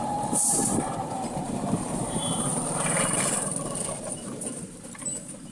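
Road noise heard from inside a small vehicle moving along a wet street: tyre hiss and cabin rattle, dying down over the last couple of seconds.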